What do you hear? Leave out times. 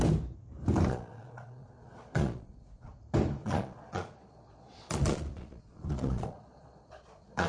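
Skateboard on soft Spitfire Soft Sliders 93a wheels rolling over a concrete garage floor, with a low rumble under sharp clacks and thuds of the board hitting the ramps and landing.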